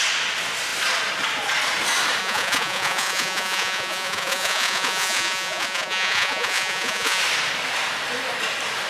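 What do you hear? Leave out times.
Ice hockey play: skate blades scraping and carving the ice in repeated swishes, with sticks knocking against the puck and ice.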